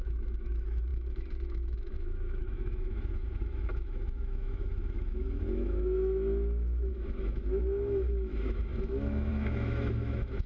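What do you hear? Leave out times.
A tuned 40 hp Yamaha two-stroke outboard running a RIB at high speed, loud and continuous over a heavy low wind rumble.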